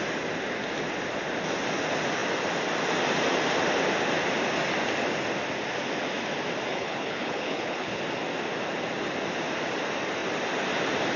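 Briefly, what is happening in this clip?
Ocean surf.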